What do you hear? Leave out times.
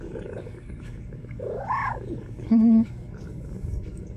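Domestic cats purring steadily while being stroked.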